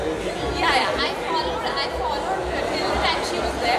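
Several people talking over one another: chatter of a crowd of reporters in an indoor hall.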